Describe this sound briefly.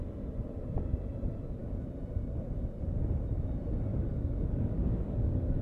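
Steady wind rush on the microphone over a BMW R 1250 GS Adventure's boxer-twin engine running at cruising speed.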